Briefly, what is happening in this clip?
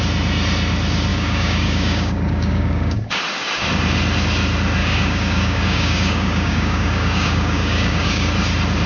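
Airbrush compressor motor running with a steady low hum under the hiss of the airbrush spraying paint.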